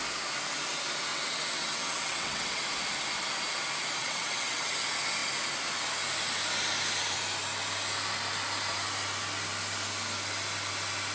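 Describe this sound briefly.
An electric motor runs steadily throughout with an even rushing noise and a faint steady whine, not changing under load.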